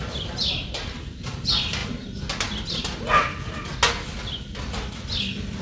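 Small birds chirping repeatedly: short, high, falling chirps about once a second, with a couple of sharper, louder sounds near the middle.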